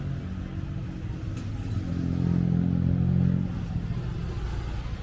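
Street traffic with a motor vehicle's engine passing close, growing louder about two seconds in and easing off after three and a half.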